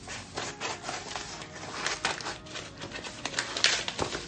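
Scissors cutting through a yellow padded paper mailer: a series of irregular snips with the paper crinkling.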